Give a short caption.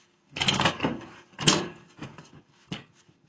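Metal floor vent register being pushed and worked down into its floor opening: an uneven series of scrapes, rattles and knocks, ending in a quick run of sharp clicks.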